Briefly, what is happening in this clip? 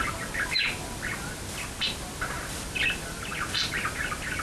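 Budgerigar chirping and chattering faintly in short, irregular high notes, a few sharper chirps standing out.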